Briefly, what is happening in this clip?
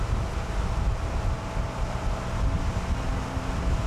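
Boat motor running under heavy wind buffeting on the microphone.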